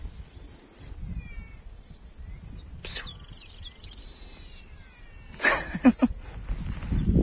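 Crickets or similar insects keep up a steady high-pitched drone over a low rumble, with a few short falling bird chirps and a sharp click about three seconds in.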